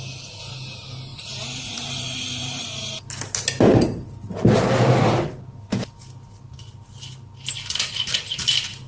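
Small electric starter motor in the RC jet turbine's intake housing, run straight off a battery through clip leads: a steady high whir for about four seconds that stops abruptly. Then clunks as the parts are handled, and a quick run of small metallic clicks.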